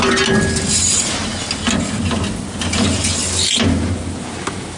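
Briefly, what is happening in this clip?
A metal dipstick being worked in and out of a dozer's oil filler tube to check the oil level after topping up, with the engine off: a few short scraping and clicking handling noises.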